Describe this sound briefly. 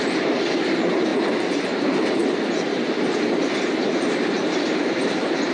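Seoul Subway Line 4 train running, heard from inside the carriage: a steady rumble of wheels on rails.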